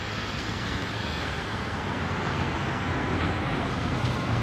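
A 1958 Fiat Materfer series 3000 tram rolling slowly toward the listener on street tracks: a steady low hum over a noisy rumble, growing slightly louder as it comes closer.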